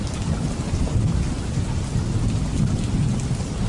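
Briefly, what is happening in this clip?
Thunderstorm: steady rain with low rolling thunder.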